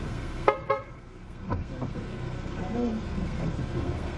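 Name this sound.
car horn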